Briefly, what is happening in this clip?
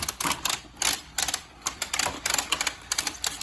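Plastic hand-crank elevator of a Hot Wheels Ultimate Garage playset being wound, clicking as it lifts two toy cars up the tower.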